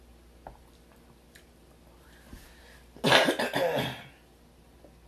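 A woman coughs once to clear her throat about two and a half seconds in. Before that there are only a couple of faint clicks from handling food.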